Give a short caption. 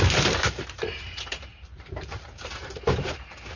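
Plastic poly mailer bags crinkling and rustling as they are handled and moved, in several bouts with quieter gaps.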